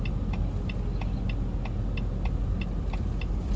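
Semi truck's diesel engine running under the engine brake on a long downgrade, a steady low rumble heard from the cab. A steady ticking about three times a second runs through it.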